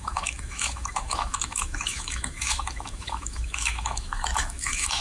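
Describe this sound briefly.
Baby macaque biting and chewing fresh strawberries: a steady, unbroken run of small quick clicks and smacks, over a steady low hum.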